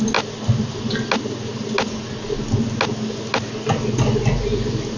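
Clicks of a computer mouse and keyboard: about five sharp clicks at uneven intervals, with a few fainter ones between, over a faint steady low hum.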